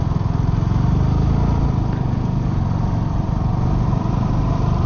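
Motorcycle running steadily while being ridden: a constant engine drone with road noise, no change in pitch or speed.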